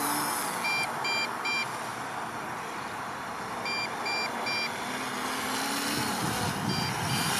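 Brushless motors of an MJX Bugs 2 quadcopter whining in flight, their pitch rising about five seconds in. Groups of three short high beeps sound about every three seconds.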